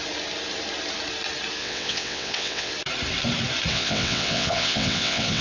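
Sliced onions and mustard seeds sizzling in hot oil in a non-stick pot, with a few sharp crackles as curry leaves and coriander leaves go in. A little past halfway, a wooden spatula starts stirring, scraping through the onions in quick repeated strokes.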